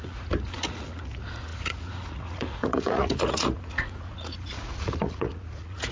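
Knocks and taps on a plastic Hobie kayak's hull and gear as bait fish on a line are handled alongside, over a steady low hum of water and wind. There is a louder noisy burst about three seconds in.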